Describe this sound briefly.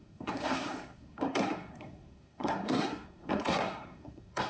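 A series of short plastic clacks and rattles from a toy garbage truck's side-loader arm worked by hand, lifting a toy wheelie bin up over the hopper and setting bins down on the floor.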